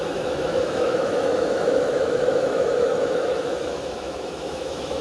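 Electric blower fan on the chimney of a coal-fired 5-inch gauge model steam locomotive, running steadily to draw the fire while steam is raised.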